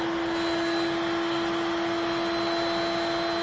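Table-mounted router running at full speed with a steady high whine while a 3/4-inch router bit cuts a rabbet along the edge of a wooden board fed past it with a push block.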